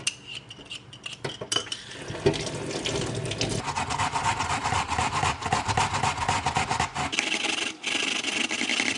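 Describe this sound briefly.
Raw potato grated by hand on a plastic box grater: a fast, continuous rasping scrape in long stretches.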